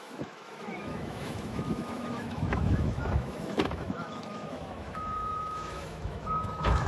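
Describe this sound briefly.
Heavy earthmoving equipment's backup alarm beeping in a steady repeating pattern over the machine's engine running.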